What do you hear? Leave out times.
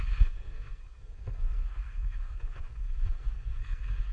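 Wind buffeting the microphone during a ski run, a steady low rumble.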